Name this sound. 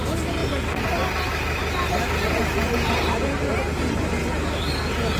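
vehicle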